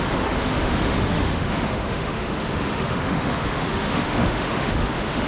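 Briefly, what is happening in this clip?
Whitewater rushing in a steep, boulder-choked creek: a steady, loud wash of rapids.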